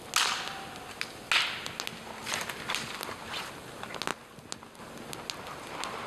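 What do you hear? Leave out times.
Small open wood campfire of sticks crackling and popping, with sharp irregular snaps scattered throughout.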